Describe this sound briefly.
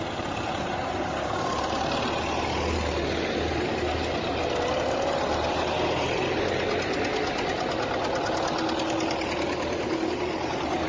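Farm tractors towing disc harrows and motorcycles running as they drive past.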